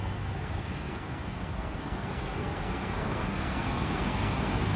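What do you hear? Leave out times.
Twin-engine jet airliner on final approach: a steady rushing engine noise that slowly grows louder as the aircraft comes closer.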